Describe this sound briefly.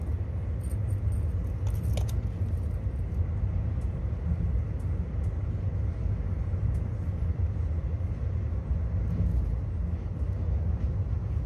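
Track noise of an ICF passenger coach running at speed, heard from inside its air-conditioned 3rd AC compartment.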